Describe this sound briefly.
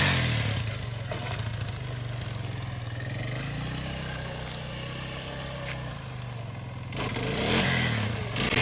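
Sport ATV engine revving hard and easing off again and again as the rider holds it up on its back wheels, the pitch rising and falling with each surge of throttle, with some clattering and scraping.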